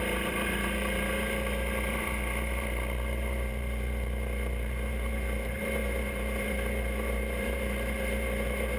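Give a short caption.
Motorcycle engine of a sidecar outfit running under way at road speed, heard from on board.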